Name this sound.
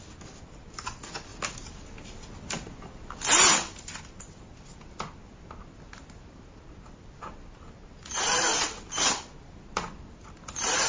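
power drill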